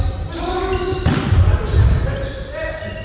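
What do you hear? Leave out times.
Volleyball players shouting and calling to each other, with the sharp thuds of the ball being hit and bounced on the wooden court, all echoing in a large gymnasium.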